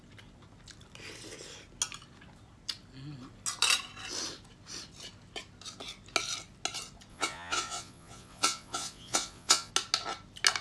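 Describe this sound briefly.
Metal fork and spoon clinking and scraping against a ceramic plate during a meal, with chewing in between.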